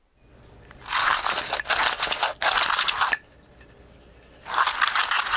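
Hand-held recoil pull-start unit from a motorized bike engine, its cord pulled out and let wind back in: a rough scraping whir of the rope and plastic pulley turning in the metal housing against the rewound spring. Two spells of a couple of seconds each, the first about half a second in, the second about four and a half seconds in.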